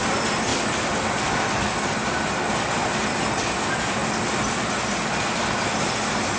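Carousel running: a steady mechanical rumble and hiss as it turns.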